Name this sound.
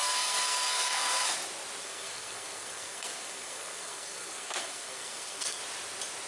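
drill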